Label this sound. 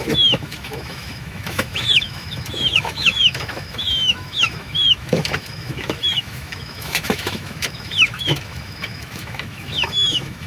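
chicken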